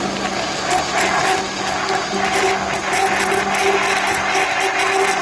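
Electric kitchen blender running steadily with a steady hum, blending a mango milkshake with small pieces of ice added.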